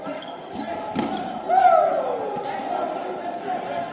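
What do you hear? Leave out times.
No-sting dodgeballs bouncing and thudding on a hardwood gym floor and off players, again and again at irregular moments, in a gymnasium, with players shouting and calling out between the impacts.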